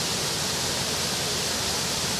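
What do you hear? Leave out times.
Small waterfall on Multnomah Creek pouring over rock into a pool: a steady, even rush of falling water that never changes.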